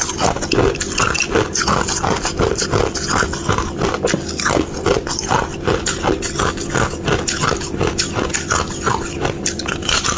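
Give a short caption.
Thin sheets of clear ice being bitten and chewed, a dense, continuous run of crisp cracks and crunches.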